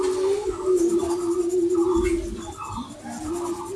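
Coloured pencil scratching on paper in short, repeated strokes, about two a second, over a faint steady hum.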